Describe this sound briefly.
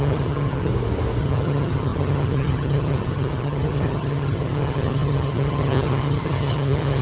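Running noise of a Tokyo Metro 08 series electric train heard inside the car at speed: a steady low rumble of wheels on rails.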